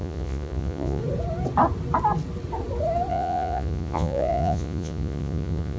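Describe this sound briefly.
Hens calling softly while foraging: a string of short clucks mixed with a few rising, drawn-out calls.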